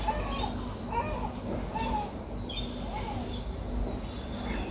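Gulls calling in repeated short, arched cries, with small birds chirping higher up and a faint steady hum underneath.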